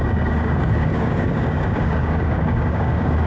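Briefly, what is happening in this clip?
Kawasaki Z H2 motorcycle's supercharged inline-four engine running steadily while riding, an even low engine note with a thin steady whine above it.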